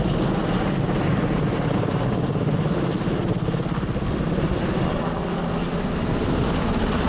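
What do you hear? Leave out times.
Military helicopter lifting off and climbing away, its rotor and turbine noise loud and steady throughout.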